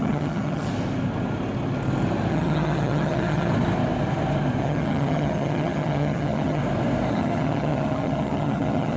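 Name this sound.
fire truck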